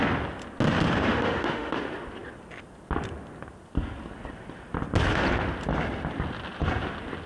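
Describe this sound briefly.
Aerial fireworks shells bursting in quick, irregular succession: deep booms, each trailing off in an echo, mixed with runs of sharper, denser bangs.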